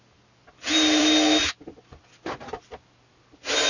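Cordless drill boring pilot holes through plywood, in two short runs of about a second each, one near the start and one near the end, each at a steady whine. A few light knocks come in between.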